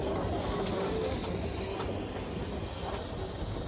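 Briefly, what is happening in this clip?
Train passing close by BR Standard Class 4 steam locomotive 76017: the locomotive hisses steam while carriage wheels click over rail joints. The sound fades as the two draw apart.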